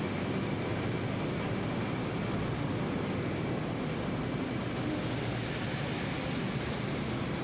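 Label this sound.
diesel train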